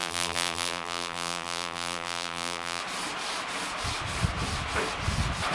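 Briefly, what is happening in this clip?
Hand sanding of a fiberglass boat console with abrasive in a gloved hand: quick, rhythmic back-and-forth rubbing strokes.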